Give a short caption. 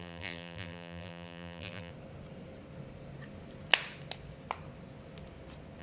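Scattered sharp clicks and taps of plastic and metal parts of an electric scooter's headlight assembly being handled and fitted together, about seven in all.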